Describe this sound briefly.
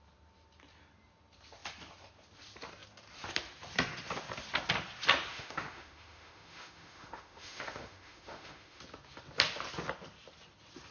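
Handling noise from a smartphone being picked up and turned over.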